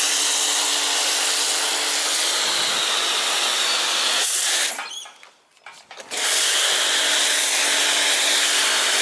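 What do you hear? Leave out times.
Pressure washer spraying through an MJJC Foam Cannon Pro V2: a loud hiss of foam spray over the steady hum of the washer's motor and pump.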